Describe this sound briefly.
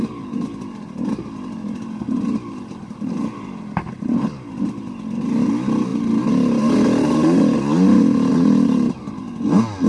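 Single-cylinder two-stroke dirt bike engine (a 2002 Suzuki RM125 with an Eric Gorr 144 big-bore kit) revving up and down as the throttle is worked on a trail ride, its pitch rising and falling continually.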